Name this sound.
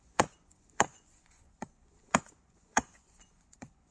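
saw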